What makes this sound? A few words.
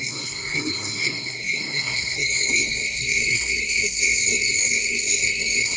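insects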